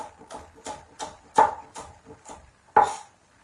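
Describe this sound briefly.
Chef's knife dicing yellow bell pepper on a bamboo chopping board.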